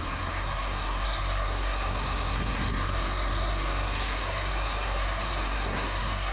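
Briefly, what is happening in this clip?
Dennis Eagle side-loader garbage truck's diesel engine running as the truck drives up close and pulls in at the kerb.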